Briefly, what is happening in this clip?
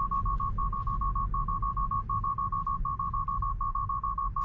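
Tesla Model 3's 'take over immediately' alarm.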